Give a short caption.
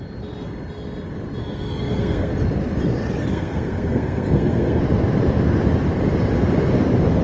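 A motorcycle on the move, heard from the rider's position.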